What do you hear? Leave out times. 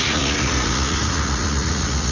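Diesel-electric locomotive of a container freight train running as it comes up and passes, a steady low engine rumble.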